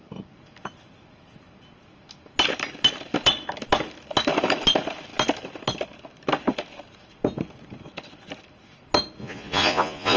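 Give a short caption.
Stonemason's hammer striking a paving stone to trim its edges by hand, dressing it into shape. Runs of quick, sharp blows with a faint metallic ring, broken by short pauses while the stone is turned and checked.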